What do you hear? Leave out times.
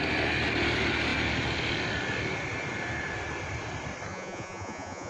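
A propeller or jet aircraft passing overhead.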